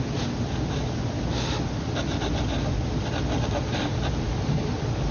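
Pencil sketching on watercolor paper: quiet, scratchy strokes, short and repeated, coming more often from about two seconds in.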